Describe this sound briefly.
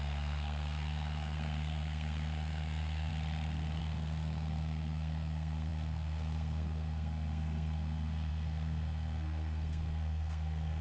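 Cessna 172's piston engine and propeller running steadily at full takeoff power during the takeoff roll, a loud, even drone with a strong low hum.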